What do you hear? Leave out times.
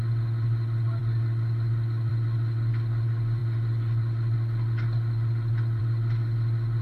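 Steady low drone of a truck engine idling, heard from inside the cab.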